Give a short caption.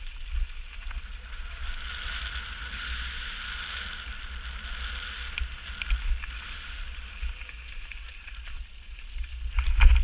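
Mountain bike riding fast down a gravel forest trail: wind rumbling over the action-camera microphone, with the hiss and rattle of tyres on gravel. Several jolts from bumps in the trail.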